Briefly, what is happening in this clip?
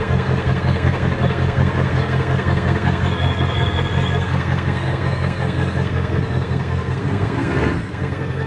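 7.3L V8 diesel engine of a 1997 Ford F350 running at a steady idle.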